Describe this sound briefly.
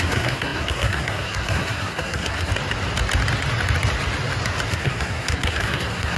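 HO scale model autorack cars rolling steadily along the track, a continuous low rumble with fine rapid clicking and clatter from the wheels on the rails.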